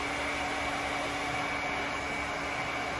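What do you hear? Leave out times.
Handheld hair dryer running continuously, a steady rush of blown air with a constant high whine from its fan motor.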